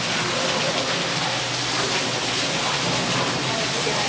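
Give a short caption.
Heavy rain pouring down in a steady, dense hiss of water on the ground and paving.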